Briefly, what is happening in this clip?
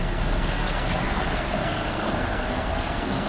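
Steady rumble and hiss of a vehicle running.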